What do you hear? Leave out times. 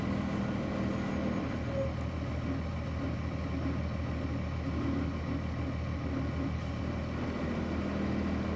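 The Cummins ISC diesel engine of a 1999 Nova Bus RTS transit bus running, heard from on board, its pitch stepping up and down as the bus drives.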